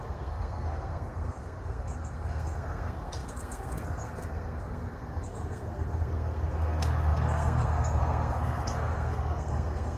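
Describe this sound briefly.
Outdoor ambience.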